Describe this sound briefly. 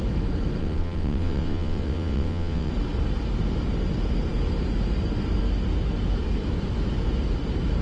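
Boeing 737-800 cockpit noise on final approach: a steady, dense low rumble of airflow and engines, with faint steady high tones above it.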